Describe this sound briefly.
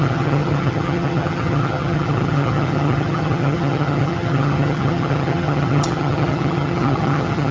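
Gas furnace running with its burners lit and the draft inducer motor going: a steady mechanical hum.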